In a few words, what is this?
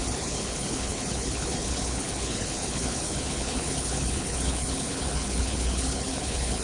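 compressed air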